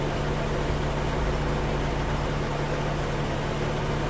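Honda B18B1 engine idling with the A/C compressor engaged during refrigerant charging: a steady, even engine-bay hum and hiss with no distinct clicks.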